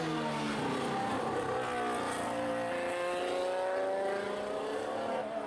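2019 Formula 1 car's 1.6-litre turbocharged V6 hybrid engine running at high revs past the grandstand, its pitch jumping at gear changes and then rising and falling slowly as the car goes by.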